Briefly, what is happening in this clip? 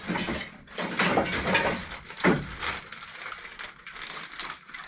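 Irregular knocks, clunks and rattles of stored wooden pieces and odds and ends being shifted about by hand while rummaging through a pile.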